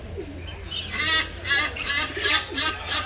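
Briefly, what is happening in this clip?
Captive birds calling.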